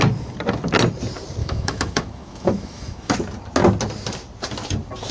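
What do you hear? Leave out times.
Wooden aviary door and its latch being handled as someone goes through: a string of irregular knocks and clicks.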